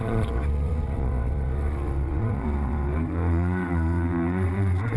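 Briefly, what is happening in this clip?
Yamaha Superjet 650 stand-up jet ski's two-stroke twin engine running hard, its pitch repeatedly rising and falling as the throttle is worked through turns, with rushing water spray.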